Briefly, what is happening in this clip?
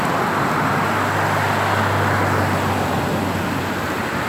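Shallow creek water rushing and splashing over rocks in a riffle.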